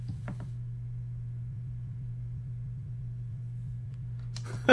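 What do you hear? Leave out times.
Steady low electrical hum.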